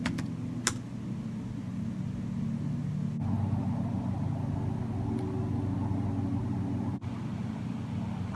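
Steady low hum of room noise, with two sharp clicks about half a second and half a second in.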